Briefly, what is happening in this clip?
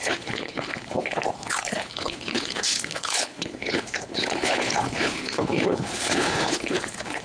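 Close-miked eating sounds: a person biting into and chewing crunchy fast food, with a continuous run of crackling crunches.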